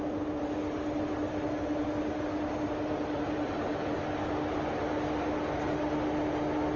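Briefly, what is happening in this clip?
High Speed Train with Class 43 diesel power cars running past, a steady diesel engine drone and whine over rolling wheels on rail.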